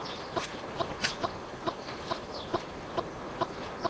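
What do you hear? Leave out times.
Outdoor ambience.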